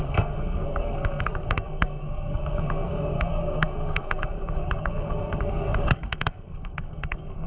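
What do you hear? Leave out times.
Riding an electric mountain bike along a paved street, heard from a bike-mounted camera: steady wind and road rumble with frequent sharp knocks and rattles as the bike goes over bumps.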